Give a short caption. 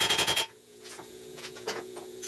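Scattered metal clicks and taps as a quarter-inch four-flute ball end mill is fitted and tightened in the drill chuck of a small CNC mill, over a steady hum.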